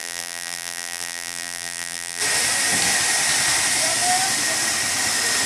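Steady high-pitched hiss with a thin, steady whine running through it.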